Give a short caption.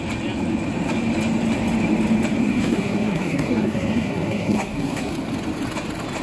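Diesel locomotive of a passenger train passing close by.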